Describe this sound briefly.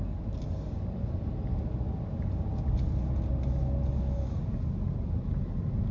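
Low rumble of a car driving, heard from inside the cabin, swelling and easing a few times.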